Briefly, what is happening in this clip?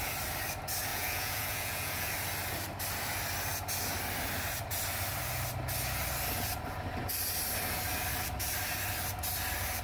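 Gravity-feed air spray gun hissing steadily as it sprays polish onto carved wood.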